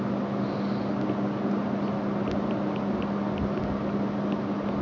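Steady low electrical hum with hiss from the recording setup, with faint light ticks from a stylus writing on a tablet in the second half.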